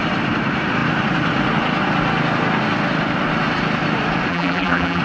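Small go-kart engines running steadily on the track.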